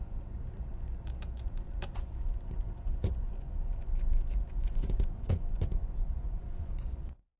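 A small screwdriver and a hand working the screws on a laptop's LCD panel: scattered light clicks and taps over a steady low rumble. The sound cuts off to dead silence near the end.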